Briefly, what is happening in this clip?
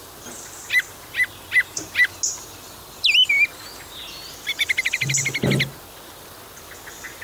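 Birds chirping and singing: a varied run of short chirps, rising whistled notes and quick trills with brief pauses between.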